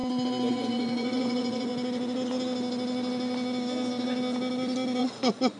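A man's voice holding one long, steady note on an open 'ooh' vowel. It breaks off briefly near the end with a few short sounds, then the note picks up again.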